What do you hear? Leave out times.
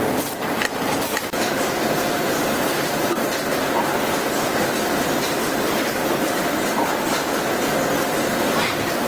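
Automatic rigid box making machine running, a dense mechanical clatter of rapid clicks and knocks.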